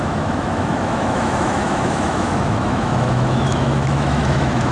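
Steady outdoor rumble of vehicle engines with some wind noise. A low, even engine hum swells about two and a half seconds in, then eases off near the end.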